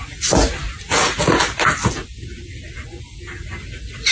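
Several short knocks and taps in a small room, then, near the end, a loud high-pitched animal cry begins.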